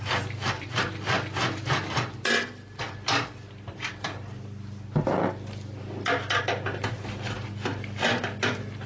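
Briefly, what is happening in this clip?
Screwdriver backing out motherboard screws in a steel PC chassis: many small clicks, scrapes and taps of metal on metal, irregular throughout, over a low steady hum.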